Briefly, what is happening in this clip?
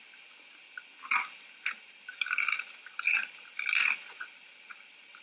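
Red deer munching feed at a trough.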